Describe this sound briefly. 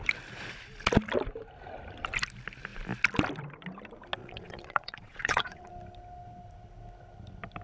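Heard underwater just below the surface: the steady whine of a boat's engine and propeller carried through the water, fading in and out, broken by bubbly gurgling and several sharp splashes as the camera breaks and re-enters the surface.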